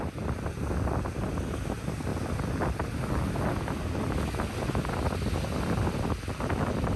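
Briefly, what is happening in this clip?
Ocean surf washing onto a beach, with wind buffeting the microphone and adding a low rumble.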